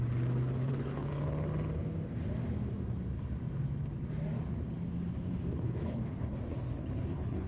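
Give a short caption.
Ford Mustangs driving past one after another, their engines and exhausts rumbling steadily.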